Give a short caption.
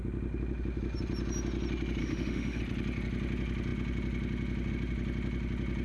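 Ducati Diavel's L-twin engine, first running at low revs with a fast pulsing beat.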